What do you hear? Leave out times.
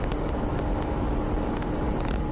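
KTM Duke 250 single-cylinder engine pulling hard at high speed through its stock, muffled exhaust, under heavy wind rush over the microphone.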